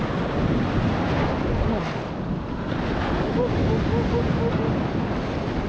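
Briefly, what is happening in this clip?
Ocean surf breaking and washing around the camera at water level, rising and falling in surges as each wave comes through, with wind buffeting the microphone.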